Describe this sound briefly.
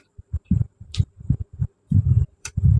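Close-miked eating sounds: irregular wet clicks and soft smacks of chewing, mixed with the squelch of fingers working rice and chicken curry on a steel plate.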